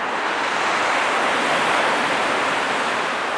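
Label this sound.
ocean surf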